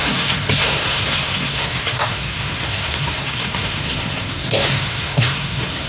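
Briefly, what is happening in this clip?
Metal wok spatula scraping and knocking against the wok as sauced pork ribs and vegetables are scooped out, over a steady sizzle from the hot pan.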